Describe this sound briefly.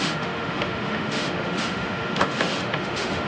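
Scattered light clicks and taps of a hatch fly screen and its hinges being handled and fitted into place overhead, over a steady mechanical hum.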